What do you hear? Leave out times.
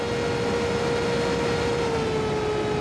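Small Delta DC cooling fan on the back of a Rigol DHO800 oscilloscope, running with a steady whine over a hiss of airflow.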